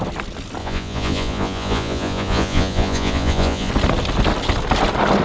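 Mountain bike riding fast down a dirt forest trail: wind rumbling on the microphone, tyres running over dirt and leaves, and the chain and frame rattling in constant quick clicks and knocks over the rough ground.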